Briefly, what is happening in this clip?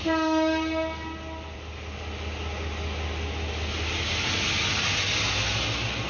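Diesel-hauled passenger train pulling out, heard from inside a carriage.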